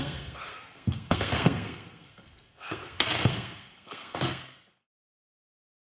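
A run of heavy thuds and bangs as two people grapple and fall onto a wooden floor, some hits landing in quick pairs. The sound cuts off abruptly about five seconds in.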